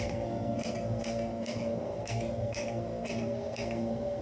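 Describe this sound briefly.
Scissors snipping a small white dog's fur.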